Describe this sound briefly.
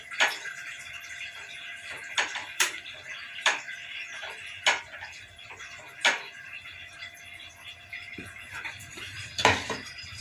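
Scattered light knocks and clinks of a steel batter bowl and ladle against a dosa pan and gas stove, over a steady hiss.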